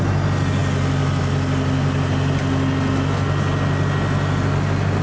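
Kubota DC70 combine harvester's diesel engine running steadily as the tracked machine creeps forward, with a higher hum held for about two seconds in the middle.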